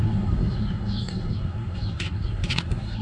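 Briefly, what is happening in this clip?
Birds chirping over a low, steady rumble that slowly fades.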